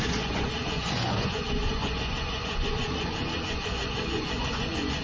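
Small electric spinning wheel running at a steady speed, its motor and spinning flyer making a constant whir as wool yarn winds onto the bobbin. A few light knocks come in the first couple of seconds.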